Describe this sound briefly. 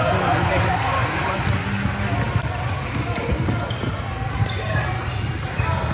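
Basketball bouncing on a hardwood gym floor during a game, mixed with the voices of players and onlookers in a large gym.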